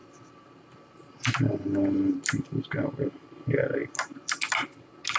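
Sharp computer keyboard key clicks, single and in quick runs of three or four, starting nearly one and a half seconds in. Short, low sounds of a man's voice come between them.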